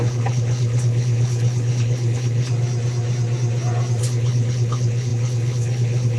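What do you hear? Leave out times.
Someone eating roast chicken by hand: a handful of short clicks and smacks from chewing and handling the food, over a steady low hum.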